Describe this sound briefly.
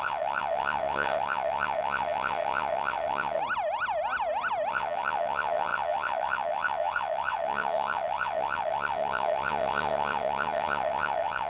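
Police car siren on a fast yelp.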